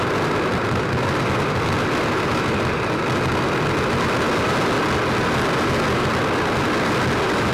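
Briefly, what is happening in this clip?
Mascletà firecrackers going off in a dense, unbroken barrage, the bangs blending into one continuous, very loud din: the closing 'terremoto' of the show.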